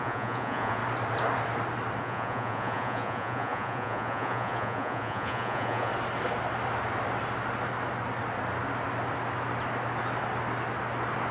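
Boeing 747-8 freighter's four GEnx jet engines rumbling steadily as it climbs out after takeoff, with a few bird chirps about a second in.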